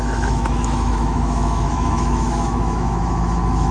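Steady machine hum over a low rumble, with a few faint ticks.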